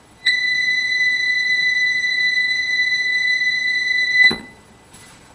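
Socomec NPL-0800-D UPS's alarm buzzer sounding one steady, high-pitched beep about four seconds long as the power switch is held, then stopping with a short click; the unit gives no output power.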